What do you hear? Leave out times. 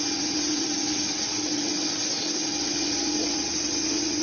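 DC shunt motor and alternator set running at steady speed: an even machine hum with several steady tones under a strong high hiss.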